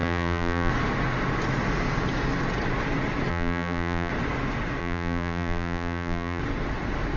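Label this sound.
car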